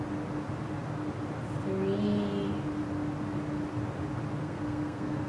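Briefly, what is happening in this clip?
Steady background noise of heavy rain outside the building.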